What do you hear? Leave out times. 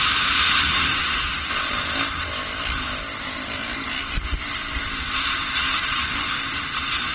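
Off-road motorcycle engine running close to a camera mounted on its handlebars, with knocks and clatter from the rough dirt trail.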